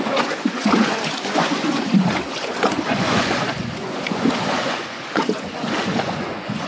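Water splashing and sloshing, with scattered sharp knocks and faint voices in the background.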